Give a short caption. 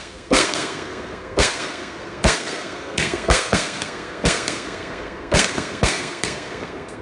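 Aerial fireworks going off in quick succession.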